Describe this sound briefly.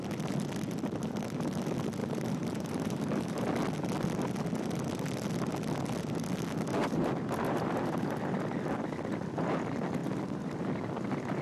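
Steady, loud wind buffeting the microphone of a road bicycle riding downhill at speed.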